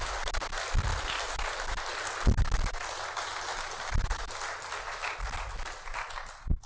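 Audience applauding: dense clapping that dies away just before the end, with a few dull low thumps under it.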